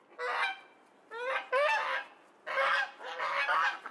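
Waterfowl honking: about six short, nasal calls in quick groups, some rising in pitch.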